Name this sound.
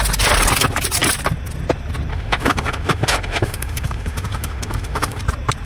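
paper handling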